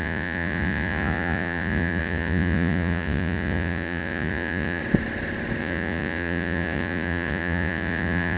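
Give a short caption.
Motorcycle engine running at a steady cruise with low road and wind rumble, picked up by a helmet chin-mounted camera. A steady high whine sits over it, and a few sharp clicks come through along the way.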